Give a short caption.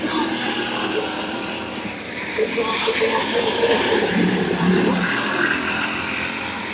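Hobby stock race cars' engines running laps around a dirt oval, heard from the grandstand.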